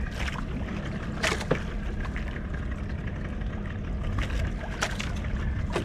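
Steady rumble of wind and water around a small wooden outrigger fishing boat at sea, with a few light knocks now and then.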